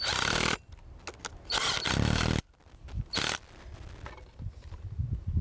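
Cordless power driver spinning the nuts down on a U-bolt wire rope clip to clamp a steel tree-support cable tight. It runs in four short bursts in the first few seconds, the longest about a second long and stopping abruptly.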